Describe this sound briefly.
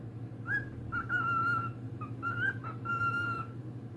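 Cockatiel whistling in short repeated phrases.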